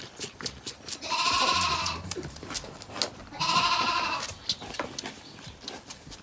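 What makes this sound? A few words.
lamb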